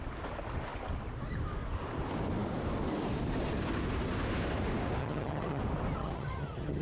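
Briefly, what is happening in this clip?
Ocean surf breaking and washing up the shore at the water's edge, swelling and falling away wave by wave, with wind buffeting the microphone.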